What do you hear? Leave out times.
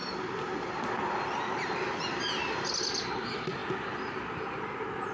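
Small birds chirping and twittering again and again over a steady outdoor background noise.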